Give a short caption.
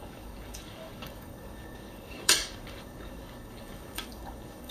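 Tableware clinks while eating: a fork and fingers tapping and scraping against ceramic plates and a small sauce bowl.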